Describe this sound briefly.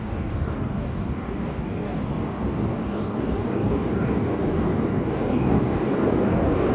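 New York City subway train running through the station.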